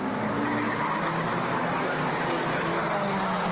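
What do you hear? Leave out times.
Several saloon stock car engines running together in a race, revving and easing off so that their pitches keep rising and falling, with tyres skidding.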